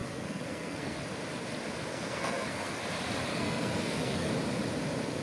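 Strong ocean surf breaking over a low rocky reef and washing across it in foam: a steady rush of whitewater that swells a little in the second half.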